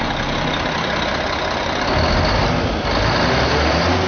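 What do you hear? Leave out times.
2000 Mack DM690 concrete mixer truck's diesel engine running.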